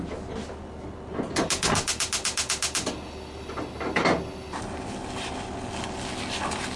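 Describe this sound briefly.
Kitchen preparation sounds: scattered clicks and knocks of utensils, dishes and containers being handled.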